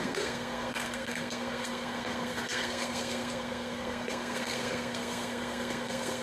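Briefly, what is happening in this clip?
Microwave oven running with a steady hum, with a few sharp clicks and taps from a tin and spoon being handled.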